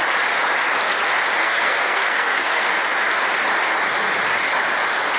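An audience applauding: a steady round of many hands clapping.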